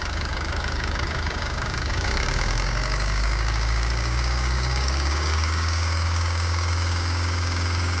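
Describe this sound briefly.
2006 UD/Nissan J05D-TA 4.7-litre turbo diesel engine running. It idles.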